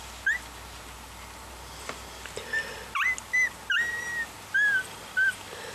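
Very young miniature schnauzer puppy whimpering: a scatter of short, high squeaks, one drawn out a little longer about four seconds in, as it squirms against a sleeping littermate.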